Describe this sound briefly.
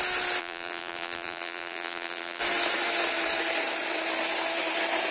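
DeWalt DCCS620 20V brushless cordless chainsaw running at full speed and cutting through a 2x3 board. A steady electric-motor whine sits over the rasp of the chain in the wood, its pitch sagging slightly under load as the cut goes on.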